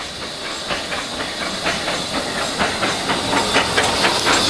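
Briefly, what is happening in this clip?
Steam tank locomotive approaching on the next track and passing close alongside: rhythmic clicking and steam hiss that grow steadily louder.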